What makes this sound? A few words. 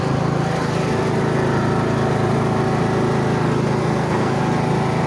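riding mower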